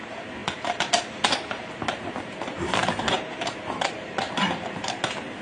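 Hooves of heavy draft horses striking and scraping on cobblestones, an irregular clatter of sharp knocks as the horses shift and step about, busiest about three seconds in.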